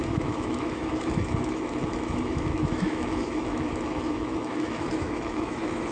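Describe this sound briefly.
Mountain bike rolling along asphalt: the steady hum of its tyres with road and wind noise and small low bumps.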